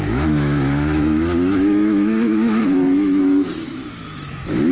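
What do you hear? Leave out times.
Motocross bike engine revving hard while ridden around a dirt track, its note climbing and falling over and over as the throttle opens and shuts through the gears.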